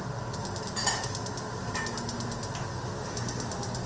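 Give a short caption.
Restaurant kitchen ambience.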